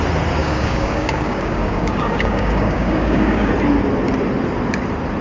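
Steady low rumble, its lowest part dropping away about three and a half seconds in, with a few sharp hollow pops of pickleball paddles hitting the plastic ball on nearby courts.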